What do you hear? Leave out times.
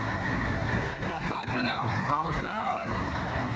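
Heavy diesel truck engine idling steadily.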